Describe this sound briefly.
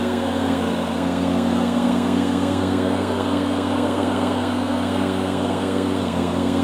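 Corded electric rotary lawn mower running and cutting grass: a steady motor hum under the whir of the blade.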